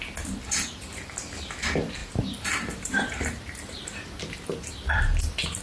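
Dreaming cat making small noises in its sleep: scattered short clicks and brief little squeaks, with a louder thump about four and a half seconds in.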